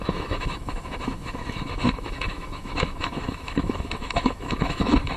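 A horse walking on a grassy trail, its hoof falls heard as soft, irregular knocks, mixed with scraping and rubbing from a loose chest-mounted camera.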